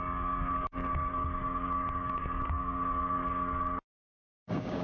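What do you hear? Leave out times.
Speedboat engine running at a steady pitch, a constant drone.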